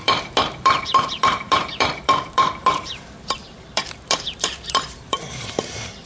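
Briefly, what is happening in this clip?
A hammer striking a thin concrete block over and over to score it and break off a piece to size.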